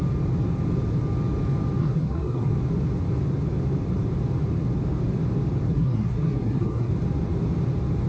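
Steady cabin noise of an Embraer 190 jet airliner in flight: a dense low rumble of engines and airflow, with a faint steady whine, one tone of which drops away about two and a half seconds in.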